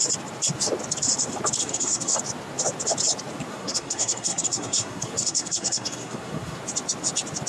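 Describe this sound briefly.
Felt-tip marker pen scratching on paper in many short, quick strokes. The strokes are faint and come in irregular clusters with brief pauses between them.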